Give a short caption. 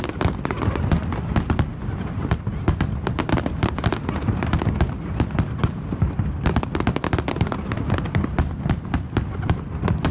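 Fireworks display at full intensity.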